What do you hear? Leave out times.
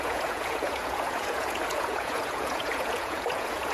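Small, shallow brook babbling steadily over rocks and little cascades, with the odd brighter splash.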